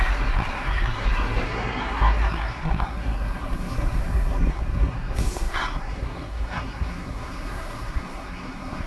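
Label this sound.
traffic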